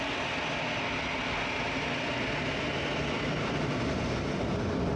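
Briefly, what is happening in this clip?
Airbus A319 turbofan engines running at taxi power as the airliner taxis close by: a loud, steady jet roar with a high whine on top.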